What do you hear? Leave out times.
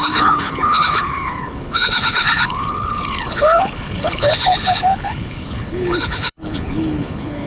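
Young goat bleating over and over, the calls coming thickest in the first two-thirds, with people's voices around it.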